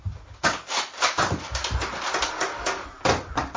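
Nerf blaster fight: a rapid, irregular run of sharp clicks and clacks, with a thud at the start.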